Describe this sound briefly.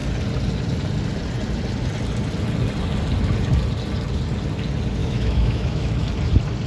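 Water gushing from a hose into a partly filled steel tank, a steady rushing and churning at the hose outlet.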